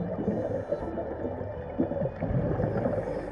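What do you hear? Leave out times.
Underwater sound of a scuba diver: muffled bubbling and gurgling from exhaled air, with a few short hissing bursts.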